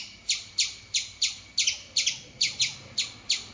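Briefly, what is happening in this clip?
Eastern gray squirrel call.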